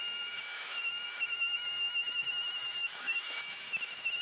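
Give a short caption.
Handheld plunge router running at full speed with a steady high whine, cutting a groove in a plywood panel as it is pushed along a guide rail, its dust extraction hissing. The cut turns briefly rougher a couple of times, typical of where the router crosses a slight offset at the joint between two guide rails.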